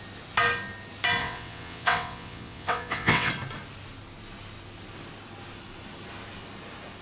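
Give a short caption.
Hammer blows on a freshly flame-cut piece of Jagdpanther steel hull armour plate: about nine sharp, ringing metal strikes, the last few in quick succession, over a steady hiss that carries on after the blows stop.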